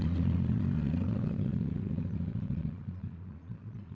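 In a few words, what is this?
vehicle engine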